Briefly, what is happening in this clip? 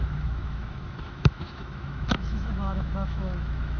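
Steady low hum of a car running at slow speed, heard from inside the cabin.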